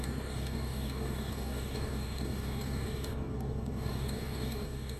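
Kubota KX040-4 mini excavator's diesel engine running steadily, with a cordless grease gun running on the track adjuster to re-tension the slipped track. The gun stops near the end.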